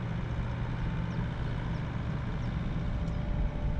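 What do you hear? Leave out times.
Large concrete mixer running steadily on a building site, a continuous mechanical drone.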